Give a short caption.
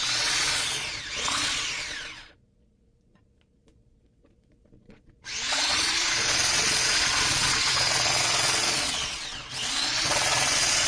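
Electric hand mixer running with its beaters in cake batter.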